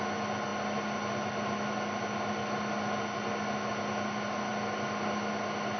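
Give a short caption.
Steady hum of shop machinery.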